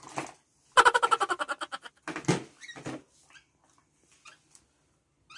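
African lovebird chick calling: a loud, rapid run of chirps about half a second in, typical of a hand-fed chick begging for food. Two shorter calls follow, then a few faint high chirps.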